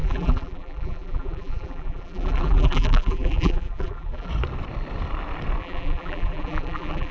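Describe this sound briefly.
Fat bike ridden over packed snow, with a heavy rumble from the tyres and frame and sharp rattling knocks from bumps.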